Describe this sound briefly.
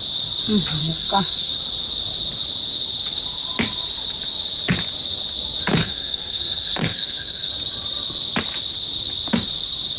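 A knife chopping into a jackfruit.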